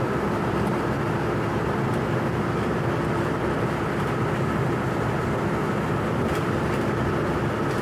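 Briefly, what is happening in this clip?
Inside a moving city bus: steady engine, tyre and road noise with a constant hum.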